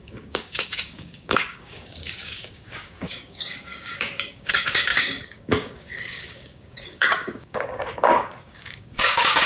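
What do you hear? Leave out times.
Small plastic toy containers handled and opened by hand: scattered plastic clicks, taps and rustles.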